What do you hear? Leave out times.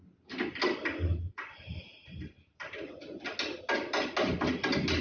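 Sheet-metal side cover of a Lenovo desktop tower being slid back onto the case and fastened.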